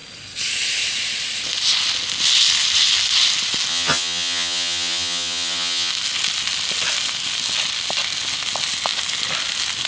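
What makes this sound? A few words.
sizzling fish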